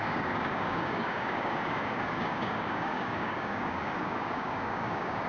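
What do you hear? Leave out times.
Passenger train cars rolling away along the track: a steady rumble with no horn.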